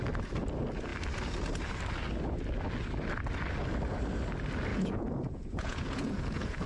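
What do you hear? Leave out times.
Wind buffeting the camera microphone of a mountain bike riding fast down a dirt trail, mixed with tyre noise and the knocks and rattles of the bike over bumps.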